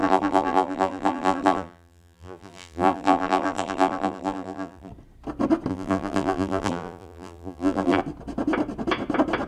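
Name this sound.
file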